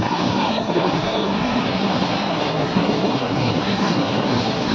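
Passenger train running slowly, heard from its open doorway: a steady rush of wheel, track and wind noise.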